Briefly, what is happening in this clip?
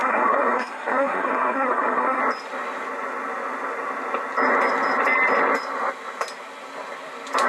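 Yaesu FT-757GX HF transceiver's receive audio: a steady hiss of band noise and static through its speaker as it is switched between bands. The noise cuts out or drops in level several times as buttons are pressed, with a couple of sharp clicks.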